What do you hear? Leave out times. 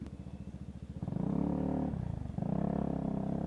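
Honda PCX150 scooter's single-cylinder four-stroke engine idling with a steady pulse.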